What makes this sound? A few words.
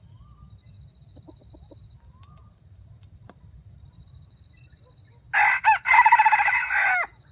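rooster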